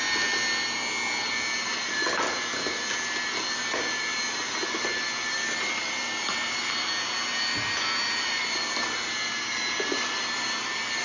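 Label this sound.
hand mixer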